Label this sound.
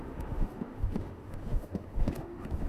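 footsteps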